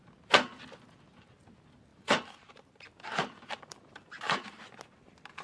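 Schrade SCHF40 fixed-blade camp knife chopping carrot and celery on a paper plate: a handful of separate sharp chops, about a second apart.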